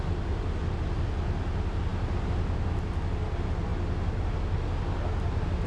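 Steady rush of churning water in the narrow gap between the cruise ship's hull and the concrete lock wall, over a deep low rumble.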